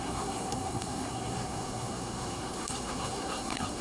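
A dog panting steadily, with two sharp clicks about two and a half and three and a half seconds in.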